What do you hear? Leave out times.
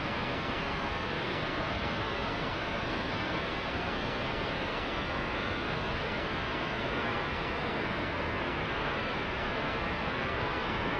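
Steady rushing wind noise on the onboard camera of a fast electric RC plane (Multiplex FunJet Ultra 2) in flight, with a faint steady whine underneath.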